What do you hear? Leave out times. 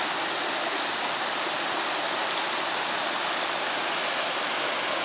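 Mountain stream water running over granite rocks in a gorge, a steady, even rushing hiss with no low rumble.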